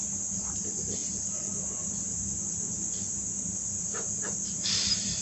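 A steady high-pitched background drone with a faint low hum, and a few faint scratches of a pen writing on paper about four to five seconds in.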